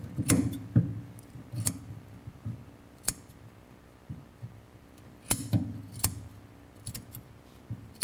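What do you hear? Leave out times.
Scissors snipping through thick jute carpet padding: about ten sharp snips at an uneven pace, with a rustle of the fibrous pad between them.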